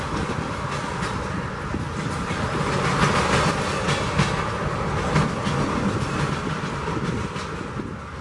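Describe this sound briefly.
Freight train of tank cars rolling past: a steady rumble of steel wheels on rail with clickety-clack over the rail joints.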